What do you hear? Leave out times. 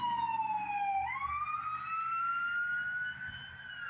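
Brush truck's siren going out on a call: a slow rising-and-falling wail.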